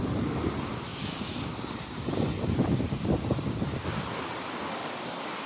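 Wind buffeting a moving camera's microphone: a loud, uneven low rumble that swells and dips throughout.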